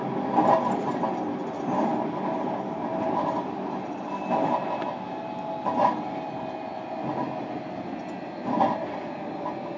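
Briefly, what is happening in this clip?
Running sound inside a JR Kyushu 305 series electric train's motor car: a steady traction-motor whine over track rumble, with wheels clacking over rail joints at regular intervals.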